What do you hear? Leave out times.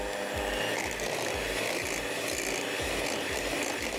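Electric hand mixer running steadily with a whine, its beaters whisking cream and powdered sugar in a glass bowl.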